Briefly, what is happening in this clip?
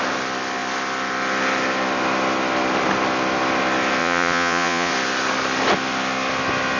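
Motorboat engine running steadily at towing speed, a constant droning hum over rushing water and wind buffeting the microphone.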